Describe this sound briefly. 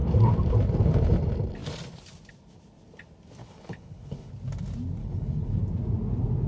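Road and tyre rumble of a Tesla Model 3 Standard Range Plus on Falken tyres during a full emergency stop from about 100 km/h: the rumble holds.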